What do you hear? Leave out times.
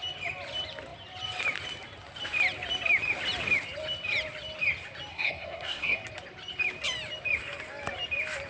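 Birds chirping and calling.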